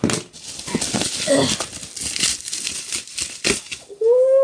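Plastic bubble wrap crinkling and tearing as it is ripped off a toy dinosaur by hand, in quick rustles and rips for nearly four seconds. Near the end a person hums one steady note.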